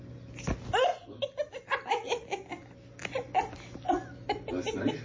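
A person giggling in short repeated bursts, starting about half a second in, over a faint steady hum.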